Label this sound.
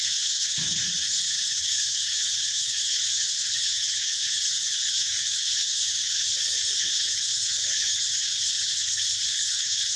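insects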